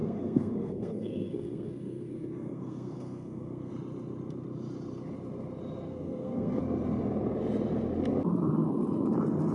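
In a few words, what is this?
vehicle engine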